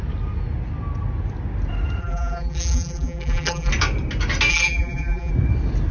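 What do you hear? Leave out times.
Scattered knocks, taps and rustles of a hand and a handheld phone moving over the front of a semi truck, over a steady low rumble.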